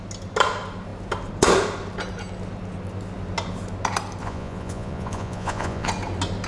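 Clanks and clinks of a KitchenAid stand mixer's stainless-steel bowl and flat beater being handled and fitted onto the mixer: a dozen or so sharp metal knocks at uneven intervals, the loudest about one and a half seconds in. A steady low hum runs underneath.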